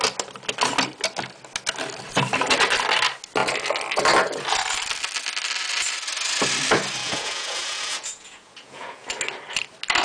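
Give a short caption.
Plastic Lego bricks clicking, knocking and rubbing as a Lego safe is handled and its parts are worked open.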